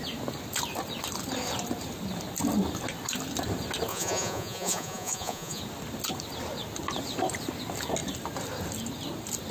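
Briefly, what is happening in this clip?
Close-up eating sounds: chewing and lip smacks, and fingers scooping rice against a metal pan, heard as many short, scattered clicks. Chickens cluck faintly in the background.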